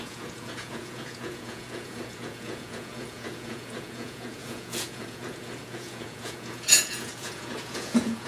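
Kitchen background with a steady low hum, a light click about four and a half seconds in, then a sharp clatter of kitchenware about six and a half seconds in and a softer knock a second later.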